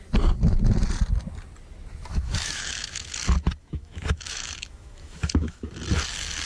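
Metal clicks and rubbing of climbing-harness clips and trolley gear on a steel cable, with several sharp separate clicks in the middle. Low thumping against the microphone near the start.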